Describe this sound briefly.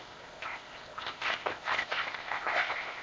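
Water lapping and sloshing against the hull of a small outrigger boat in irregular surges, with a few sharp knocks.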